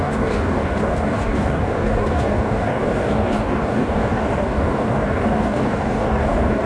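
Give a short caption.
A steady low rumble and hum of background noise with no speech, unchanging throughout.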